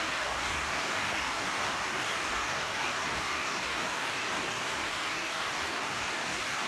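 Steady rain on a corrugated-metal shed, heard from inside as an even hiss.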